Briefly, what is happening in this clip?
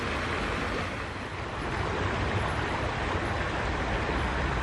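Shallow river flowing over a pebbly bed, a steady rushing of water.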